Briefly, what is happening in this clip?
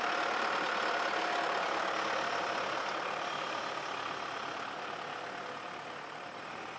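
John Deere tractor's diesel engine running as it drives carrying a loaded grape bin.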